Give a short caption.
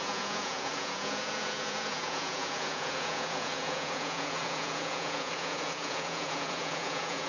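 Bandit hand-fed wood chipper running at a steady speed, its engine droning evenly.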